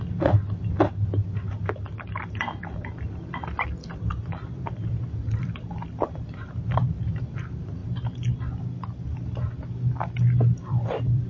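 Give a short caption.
Close-up chewing of chewy tapioca-starch balls (bakso aci).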